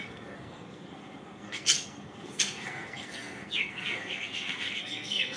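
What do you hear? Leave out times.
Caged budgerigars chirping and chattering.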